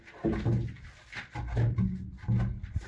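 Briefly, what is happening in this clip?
Heavy stone slabs being shifted and stood on edge: irregular knocks and scrapes of stone against stone and brick.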